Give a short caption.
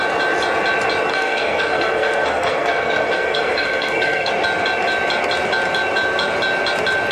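O gauge three-rail model freight train rolling steadily past, the wheels of its hopper cars clattering over the track joints, with a steady high whine. The run stays even, with no stops or sudden noises.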